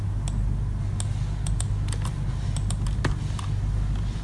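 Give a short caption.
Computer mouse clicking: a dozen or so irregular single clicks over a steady low hum.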